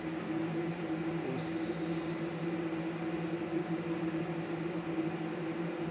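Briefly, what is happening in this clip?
Steady hum of a switched-on MultiPro TIG315AD inverter TIG welder and its water cooler running idle.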